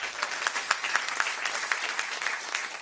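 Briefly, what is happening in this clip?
Audience applauding, the clapping starting suddenly and holding steady.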